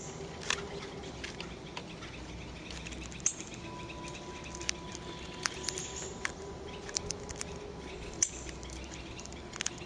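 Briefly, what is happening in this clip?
Northern cardinal cracking black sunflower seeds in its beak: sharp, irregular clicks and cracks of the hulls splitting, scattered throughout, over a steady low hum.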